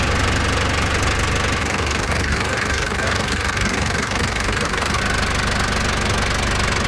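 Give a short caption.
Toyota Land Cruiser diesel engine idling steadily, its recently replaced motor running throughout.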